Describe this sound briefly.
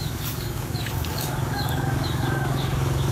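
Chickens clucking now and then.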